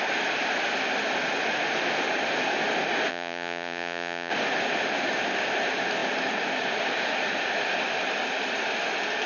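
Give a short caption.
Heavy rain pouring down in a steady, loud hiss.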